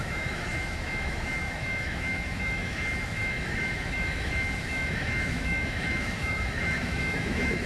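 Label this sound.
freight train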